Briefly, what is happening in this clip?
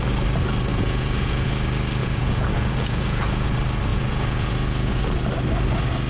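Steady drone of a small engine running on a fishing boat, an even hum.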